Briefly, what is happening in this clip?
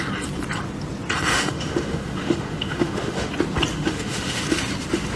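Close-miked chewing and biting of a soft green chili pepper: a steady run of wet smacks and small crunches.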